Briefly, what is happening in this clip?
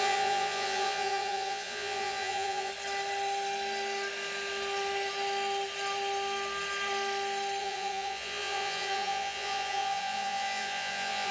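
CNC router spindle running with a steady whine while its small bit carves a relief pattern into a wooden board, over the noise of the cut wood.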